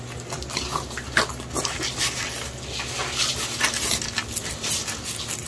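A fillet knife cutting a walleye on a plastic cutting board: a run of faint, irregular crunching clicks as the blade works through the fish's skin and bones. There is a louder sharp knock at the very end.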